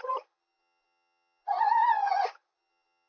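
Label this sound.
fox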